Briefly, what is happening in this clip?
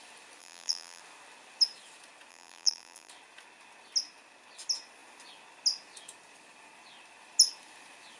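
A small songbird chirping over and over.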